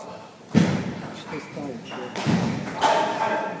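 Two dull thumps echoing in a large hall, a hard one about a second in and a softer one about halfway through, with men's voices talking.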